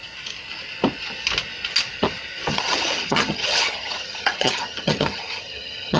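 Irregular small clicks and knocks from tools and parts being handled on a workbench, with a brief rise of hiss about halfway through.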